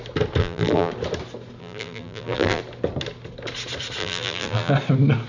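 Plastic paper-shredder head being set onto its bin with two sharp knocks, then a cloth rubbing over its plastic top.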